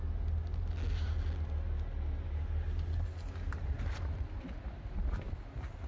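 Low steady rumble with scattered clicks and knocks as someone climbs down from a truck cab onto its metal step. The loudest is one short, sharp clatter about five and a half seconds in.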